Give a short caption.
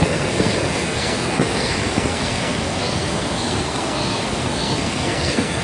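Steady rushing of a mountain stream.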